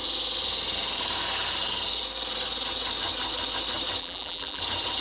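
Handheld electric whisk running steadily in a glass bowl, beating egg whites into a stiff white foam.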